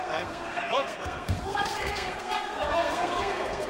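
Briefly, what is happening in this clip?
Boxing arena ambience: the crowd murmuring and calling out, with a few dull thuds from the ring.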